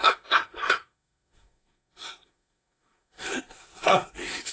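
A person laughing in short breathy bursts and gasps, falling quiet for a couple of seconds, then laughing again near the end.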